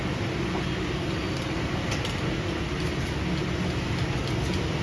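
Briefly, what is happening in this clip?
Steady whoosh and low hum of an electric blower fan blowing air across a charcoal kebab grill, mixed with street traffic noise.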